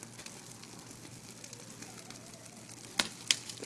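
Bonfire of brush and twigs burning, a steady hiss with small crackles throughout and two sharp cracks a little after three seconds in.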